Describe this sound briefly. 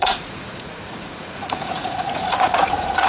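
Small plastic hamster exercise wheel spinning as the hamster runs in it.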